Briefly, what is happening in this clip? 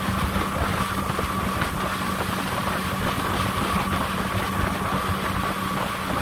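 Suzuki DF20A four-stroke EFI outboard, a two-cylinder 20 hp motor, running steadily at speed and pushing a small boat through choppy water.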